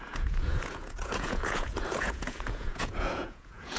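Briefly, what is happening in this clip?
Snowshoes crunching and scraping on hard, uneven snow step by step.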